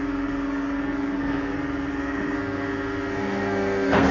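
A steady droning hum made of several held tones. Near the end it is broken by two loud whooshing swells.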